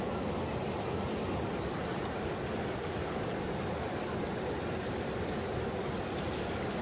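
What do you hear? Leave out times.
Steady rush of fast, shallow water churning around a dense run of salmon crowding the stream mouth.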